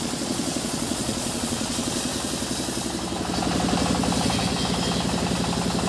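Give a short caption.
Band sawmill running steadily, its blade ripping a mahogany log into boards.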